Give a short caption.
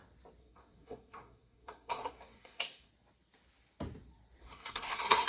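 A few scattered light clicks and taps.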